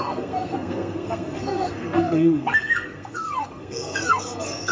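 Chorkie (Chihuahua–Yorkshire terrier cross) whining in a string of short, high calls that rise and fall in pitch: excited greeting whines.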